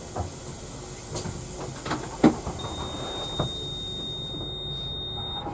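Bus engine idling with a steady low hum, heard from inside the bus. Several clicks and knocks sound, the loudest about two seconds in. A steady high-pitched beep starts about halfway through and lasts about three seconds.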